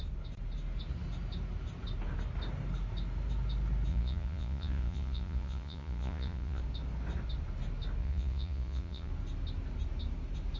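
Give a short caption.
Heavy bus engine and road noise heard from inside a bus.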